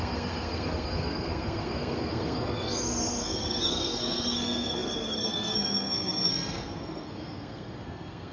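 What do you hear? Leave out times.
London Underground Northern line 1995-stock tube train pulling into the platform.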